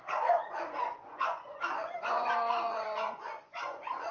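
Kennel dogs barking over and over, with one dog letting out a held, steady-pitched howl lasting about a second near the middle.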